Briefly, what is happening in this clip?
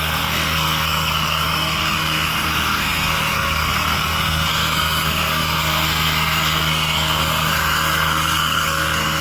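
Small gasoline engine of a handheld trimmer running steadily at a constant speed while cutting bushes.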